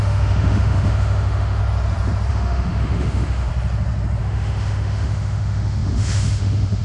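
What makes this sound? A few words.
freight train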